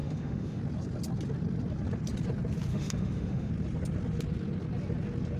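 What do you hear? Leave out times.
Heavy low rumble of a train heard from inside the passenger car.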